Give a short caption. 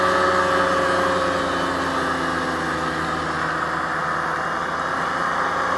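Aerocruiser SA-1100 hovercraft running underway with a steady engine drone.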